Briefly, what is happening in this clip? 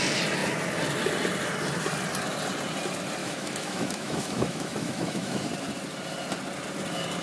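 An Argo six-wheeled amphibious ATV's engine running steadily under way on a bumpy woodland trail, heard from the driver's seat, with scattered knocks and rattles from the bouncing vehicle.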